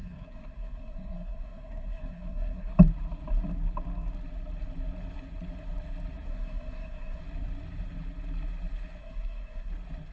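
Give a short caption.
J-35 sailboat under way: a steady rumble of wind on the microphone and water rushing along the hull, with a few sharp knocks.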